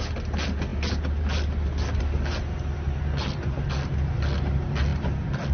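Small hand ratchet with a T15 Torx bit clicking as it backs out the factory Torx screws on a pickup's wheel-well liner: a quick, uneven run of clicks.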